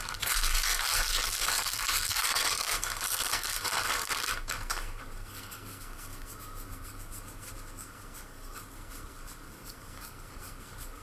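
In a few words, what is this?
card pack wrapper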